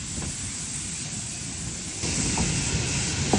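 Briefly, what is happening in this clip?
Heritage railway train in motion, heard from an open carriage window: a steady low rumble of the running gear under a hiss.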